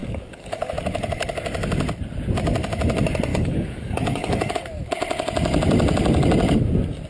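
Airsoft rifle firing on full auto in four rapid bursts of one to two seconds each.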